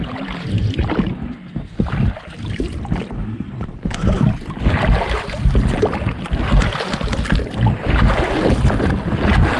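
Oars of an inflatable boat being rowed: the blades splash and swish through the water in repeated strokes, with dull low thumps in between.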